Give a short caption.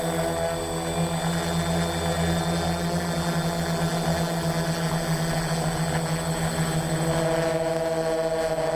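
Remote-controlled drone helicopter's electric motors and propellers whining close to its onboard camera, several steady tones wavering slightly in pitch as it flies.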